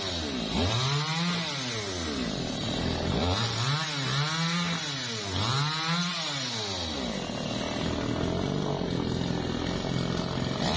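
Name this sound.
chainsaw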